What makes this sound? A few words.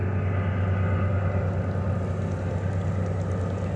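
boat motor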